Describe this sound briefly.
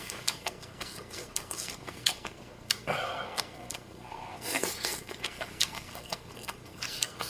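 A person chewing and smacking on mouthfuls of beef bulgogi and fried kimchi, close to the microphone, with frequent short wet clicks and crackles.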